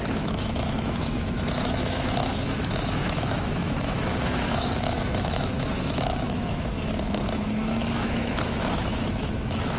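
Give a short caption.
Honda Varadero 125's small V-twin engine running at road speed, its pitch rising and falling gently with the throttle, under heavy wind rush on the microphone.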